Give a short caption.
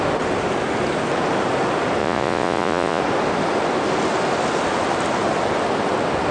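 A steady, even rushing noise with no rise and fall and no bird calls.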